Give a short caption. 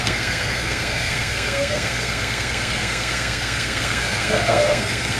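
Battery-powered TrackMaster toy trains running on plastic track, a steady whirring hum throughout. A few brief voice sounds break in.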